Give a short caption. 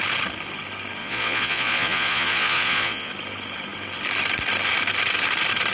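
Salvaged electric water-pump motor driving a homemade corn sheller, running with a steady whine.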